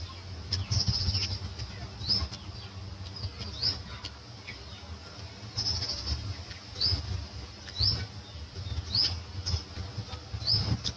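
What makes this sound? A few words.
bird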